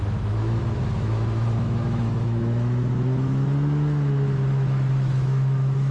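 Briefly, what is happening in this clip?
Jet ski engine running under way with water rushing past the hull.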